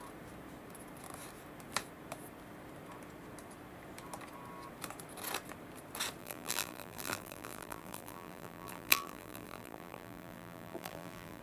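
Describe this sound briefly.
Plastic and aluminium kayak paddle parts being handled and fitted together.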